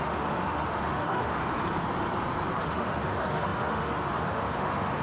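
Engine of a heavy off-road vehicle running steadily, with one short knock about a second in.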